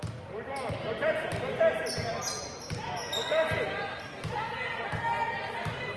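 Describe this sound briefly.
A basketball bouncing and dribbling on a hardwood gym floor, with players' and spectators' voices echoing through the large hall.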